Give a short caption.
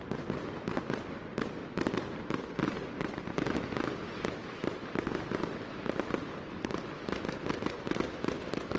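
Fireworks going off all around.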